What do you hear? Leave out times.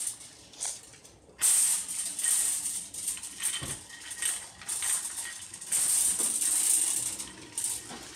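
Wire shopping cart rattling and jingling as it is pushed over a hard store floor.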